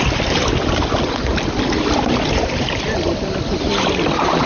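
Wind buffeting the microphone over the splash of kayak paddle strokes in the water, with one sharp knock a little over two seconds in.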